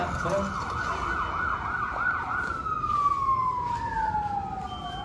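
Emergency vehicle sirens: a fast yelp warbling about four times a second, then switching to a slow falling wail. A second siren tone overlaps it from about three and a half seconds in.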